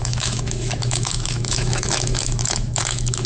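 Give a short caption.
Foil booster-pack wrapper of Pokémon trading cards crinkling and tearing as it is ripped open and the cards are pulled out.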